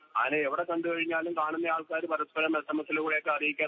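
A man speaking Malayalam steadily over a telephone line, his voice thin and narrow.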